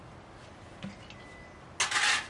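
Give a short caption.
Wet eating sounds from a person eating idiyappam soaked in coconut milk by hand: scattered slurps, smacks and squelches.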